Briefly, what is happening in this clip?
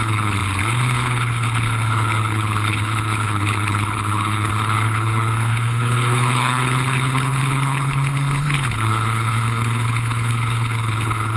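Lambretta cut-down's RB20-kitted two-stroke engine running hard on a lap, heard from on board.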